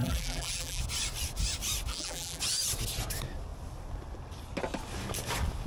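A fishing pole being handled and slid back over the tackle: a run of rough rubbing scrapes for about three seconds, then a few sharp clicks.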